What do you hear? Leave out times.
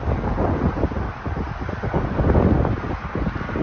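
Footsteps of someone moving fast on foot over grass and an old cracked road, with wind buffeting the handheld microphone.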